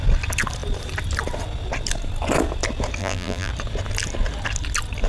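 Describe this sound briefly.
Close-miked eating by hand: crisp bites into lettuce-wrapped rice and chewing, with frequent sharp crunches and wet squelches of fingers mixing rice into dal.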